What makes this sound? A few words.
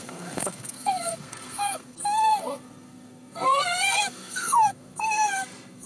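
dog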